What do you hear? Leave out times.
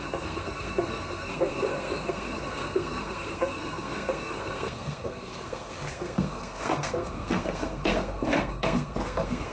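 Small model steam engine running slowly: a faint steady steam hiss with soft, regular exhaust beats.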